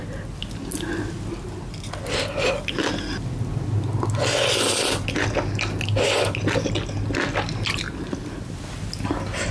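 Close-miked eating of spicy braised monkfish with bean sprouts: scattered wet mouth clicks and chewing, and about halfway through one loud slurp as a mouthful of saucy sprouts is sucked in.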